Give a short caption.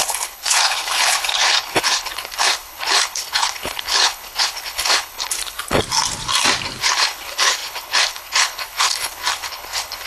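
Cheetos corn snacks crunching and crackling in an irregular, rapid run of crisp crunches.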